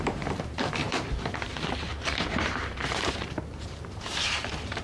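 Paper envelope being opened and handled, the letter inside drawn out: a series of short crinkling and rustling paper sounds.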